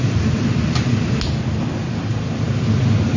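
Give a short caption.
Butane kitchen torch flame burning with a steady low rumble and hiss as it sears grilled squid.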